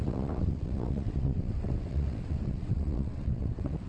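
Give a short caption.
Wind buffeting the microphone in a steady low rumble, over small waves breaking and washing up on a sandy shore.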